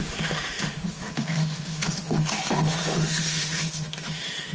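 Cardboard packaging being handled: a sleeve slid off a product box, with rustling, scraping and a few light knocks as the inner box is set down and opened.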